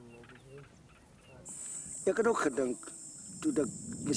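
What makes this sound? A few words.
insects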